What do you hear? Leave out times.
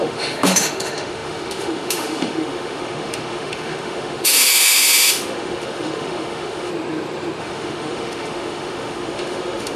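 Scattered clicks and knocks of the air hose reel's fittings being handled over a steady machine hum.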